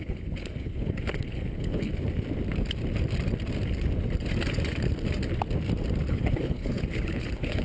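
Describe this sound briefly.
Wind rushing over the microphone of a handlebar-mounted camera, mixed with the steady rumble and rattle of a downhill mountain bike riding fast over a rough dirt forest trail, with scattered sharp knocks from roots and rocks.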